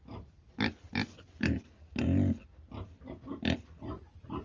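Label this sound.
animal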